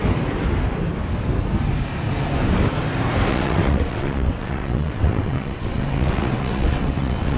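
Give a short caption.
Honda CB500X's parallel-twin engine running under way on the road, mixed with steady wind rush on the microphone.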